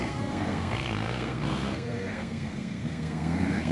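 Dirt bike engine revving during an enduro motocross race, its pitch rising and falling with the throttle and climbing again near the end.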